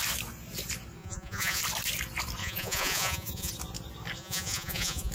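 Hooked carp splashing and thrashing at the pond surface in three short bursts, the loudest about two and a half seconds in, as it is hauled out of the water on the line.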